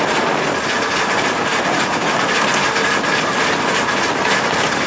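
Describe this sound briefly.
A 7.25-inch gauge miniature railway train running along the track, with frequent clicks of the wheels over the rail joints.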